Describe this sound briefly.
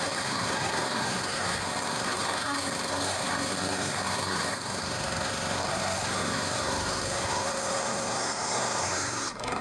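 Milling machine cutting metal with a roughing end mill, taking light cuts: a loud, steady machining noise over the spindle's running.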